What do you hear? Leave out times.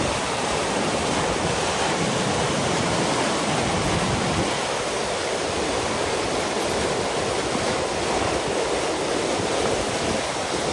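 Muddy floodwater rushing steadily down a normally dry creek bed in a flash flood.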